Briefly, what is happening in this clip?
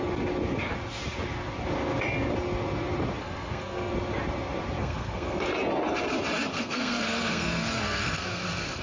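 Drilling rig floor machinery running steadily while drill pipe is tripped.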